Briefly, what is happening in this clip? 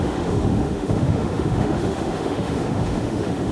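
Mi-8 helicopter hovering, its main rotor and twin turboshaft engines running loud and steady, over an uneven low rumble.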